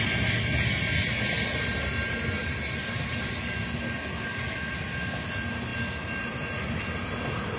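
Freight train tank cars rolling past on the rails: a steady low rumble, with a thin, steady high tone held over it.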